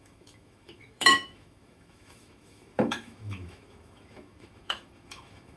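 Metal cutlery clinking against glass dishes, three separate sharp clinks. The loudest comes about a second in and rings briefly like glass; the others fall near the middle and about three quarters of the way through.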